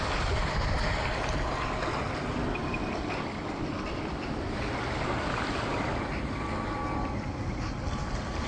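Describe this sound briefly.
Wind buffeting the microphone, with small surf washing on the sand.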